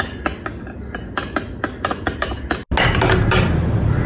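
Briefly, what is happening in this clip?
A metal spoon clinking and scraping against a small glass bowl as a mayonnaise and lemon sauce is stirred.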